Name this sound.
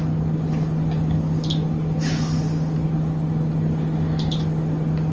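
room tone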